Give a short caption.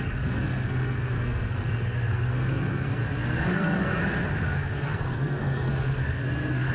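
Snowmobile engine running steadily while riding along a groomed trail, heard from the sled, with a steady high whine over the engine note.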